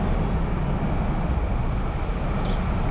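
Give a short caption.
Steady road noise of a car driving: a continuous low rumble of tyres and engine.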